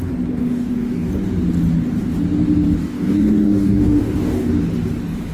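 Street traffic: a motor vehicle's engine hum swells, is loudest about three and a half seconds in, then fades as it passes.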